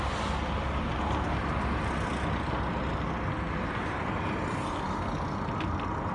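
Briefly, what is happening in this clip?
Road noise inside a moving car's cabin: the car's engine and tyres give a steady low hum.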